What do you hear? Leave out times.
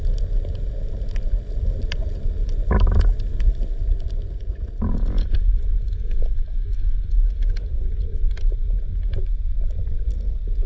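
Underwater sound of a shallow reef picked up by the camera.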